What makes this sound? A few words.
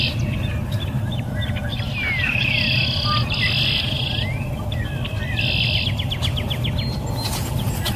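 songbird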